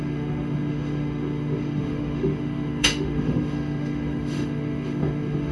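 Microwave oven running with a steady, even hum. A single sharp click comes about two and a half seconds in, with a few softer knocks around it.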